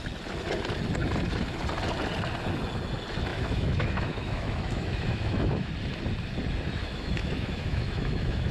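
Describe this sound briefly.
Wind buffeting the microphone of a handlebar-mounted camera on a mountain bike descending a dry dirt singletrack, over the crunch of tyres on loose dirt and the rattle of the bike over bumps, with many small knocks and clicks.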